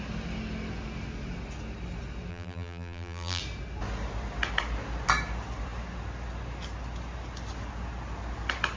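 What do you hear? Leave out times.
Steady low machine hum of a bakery workroom.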